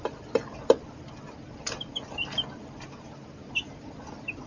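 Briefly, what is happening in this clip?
Baby chicks peeping now and then in short, high chirps, among faint sharp taps and clicks.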